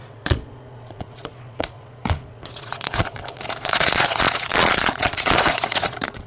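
Crinkling and crackling of a foil trading-card pack wrapper being torn open and handled, dense from about two and a half seconds in, after a few scattered light clicks.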